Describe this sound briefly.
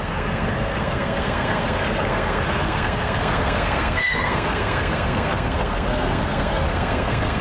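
Twin-section 2M62 diesel locomotive passing close by under load, its two-stroke V12 diesel engines running loud.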